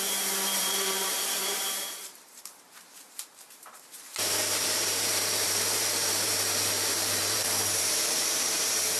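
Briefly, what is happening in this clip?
Random orbital sanders, including a Festool Rotex, running on the wooden bench frame and sanding off the old finish, in several takes that change in pitch and tone.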